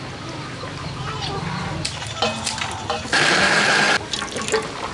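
Electric countertop blender running briefly, a loud whirring with a steady whine for about a second, blending liquid. Before it, a few light clicks and knocks of handling over a faint low hum.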